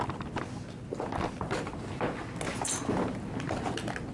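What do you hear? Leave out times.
Scattered irregular knocks, clicks and rustles from a camera being handled and settled into place.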